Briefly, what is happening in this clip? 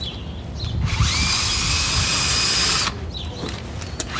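Power drill spinning a scrub brush against a motorcycle's soaped bodywork, run in about nine short bursts.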